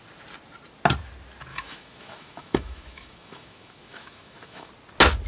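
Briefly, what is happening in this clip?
Axe splitting firewood on a chopping block.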